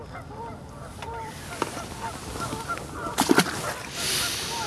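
Geese honking now and then in the distance, with a few sharp knocks, the loudest about two-thirds of the way in, and a rush of wind noise near the end.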